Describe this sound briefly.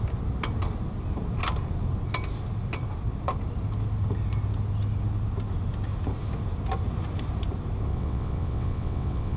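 Irregular metallic clicks and clinks of a socket wrench snugging bolts down at the flywheel.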